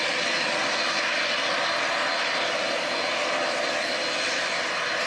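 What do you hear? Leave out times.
ATR 72 turboprop's twin Pratt & Whitney PW127 engines running as the airliner taxis.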